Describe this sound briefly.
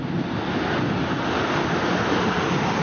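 Jet airliner engines, those of a Boeing 787, running with a loud steady noise as it taxis onto the runway.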